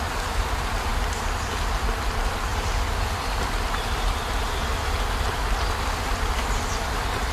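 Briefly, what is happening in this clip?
Steady rain on a camper van's roof and windows.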